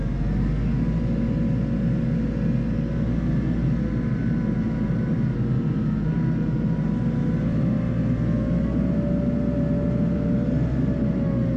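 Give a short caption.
Hitachi 120 wheel loader's diesel engine running and working, heard from inside the cab, its note rising and falling several times as the load changes.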